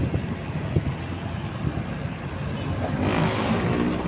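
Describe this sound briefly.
Road traffic noise heard from a moving bicycle: a steady, uneven rumble.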